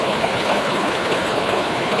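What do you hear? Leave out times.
Shallow stream flowing over rock: a steady rush of running water.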